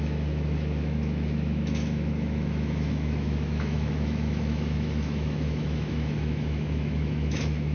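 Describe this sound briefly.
Heavy machinery of an asphalt batching plant running: a loud, steady low hum with a fast, even throb underneath.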